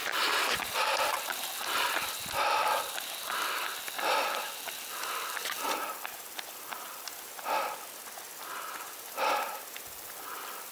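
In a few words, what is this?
breathing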